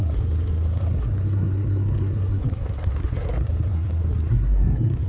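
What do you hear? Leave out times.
Car audio system of six 15-inch SSA EVIL subwoofers playing deep bass at extreme volume, heard at the car's open window.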